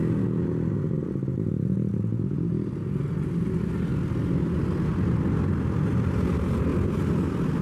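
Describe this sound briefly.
Steady road-traffic and engine noise, motorcycles and cars among it.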